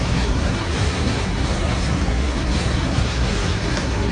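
Freight train's boxcars rolling past: a steady rumble of steel wheels on the rails.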